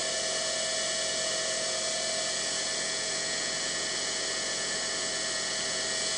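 Bench grinder's wire wheel running with a rusty steel lathe adapter held against it to strip the rust: a loud, steady hiss with a whine. It cuts off suddenly near the end, leaving a few faint clicks.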